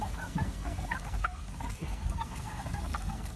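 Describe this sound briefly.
Sheep grazing.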